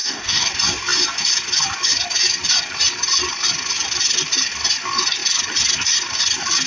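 Presto pressure canner's weight jiggling and rattling on the vent pipe in quick irregular clicks over hissing steam, the sign that the canner has come up to 15 pounds of pressure.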